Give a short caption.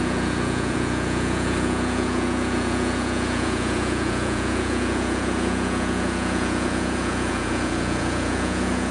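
Wood-Mizer LX150 portable bandsaw mill running steadily, its engine driving the band blade as the saw head cuts along a cherry log.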